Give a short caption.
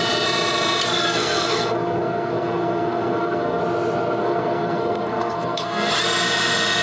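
Wood lathe running with a steady motor hum while a chisel cuts the spinning wooden pen barrel.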